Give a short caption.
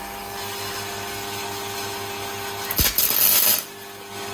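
MIG welder tack-welding a V-band exhaust flange.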